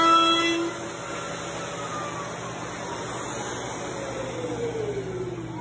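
Electric power tool motor whining at a steady pitch, switched off about half a second in and then winding down, its pitch falling slowly for several seconds.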